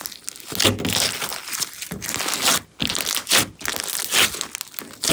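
Hands kneading and stretching thick glossy slime, giving sticky crackling and tearing sounds in irregular bursts as it is pulled apart and pressed down.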